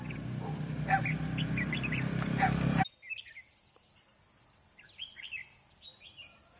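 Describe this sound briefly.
Red-whiskered bulbuls calling in short, sharp chirped 'ché chét chét' notes.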